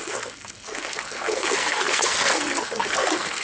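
Water splashing and churning as a cast net holding fish is hauled up through shallow water; the splashing builds about half a second in.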